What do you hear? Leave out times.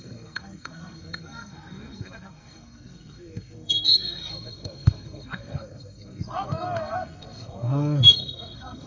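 A jokgu (foot volleyball) rally.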